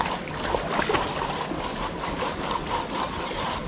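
Gravel being washed in a screened tub dipped in a flowing river: water sloshing and splashing with many small clicks, over the steady rush of the river.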